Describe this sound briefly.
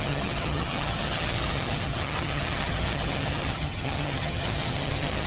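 Ocean surf breaking and washing up the beach, with strong wind buffeting the microphone in a steady low rumble.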